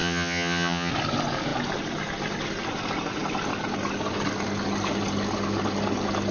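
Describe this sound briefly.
Far washing machine with water running in it: a steady rush and trickle of water over a low, even electrical hum.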